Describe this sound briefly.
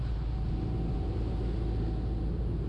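A passenger tour boat's engines running steadily at cruising speed: a loud, even low drone with a rush of water from the wake over it.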